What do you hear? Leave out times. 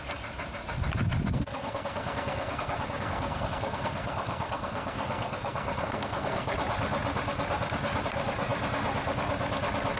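5/8-scale Wood Brothers steam traction engine running steadily as it drives.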